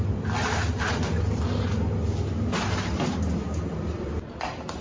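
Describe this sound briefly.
A walk-in cold room door being opened and shut.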